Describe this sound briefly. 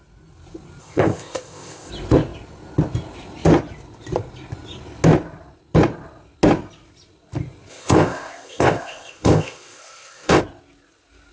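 Heavy cleaver chopping raw meat and bone on a thick wooden chopping block.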